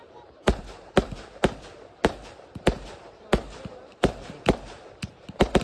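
Fireworks going off shot after shot as sharp bangs, about two a second, quickening into a rapid string of reports near the end.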